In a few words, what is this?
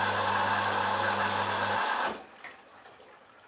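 washing machine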